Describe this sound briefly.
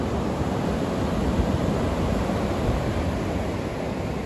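Rapids of the Merced River rushing over boulders.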